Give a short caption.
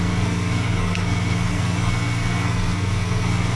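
Boat engine running steadily at speed, with water rushing and spraying along an aluminium hull.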